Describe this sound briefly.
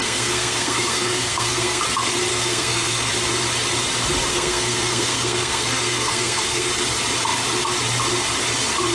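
Steady rush of running water from a bathroom tap or shower, with a low hum underneath.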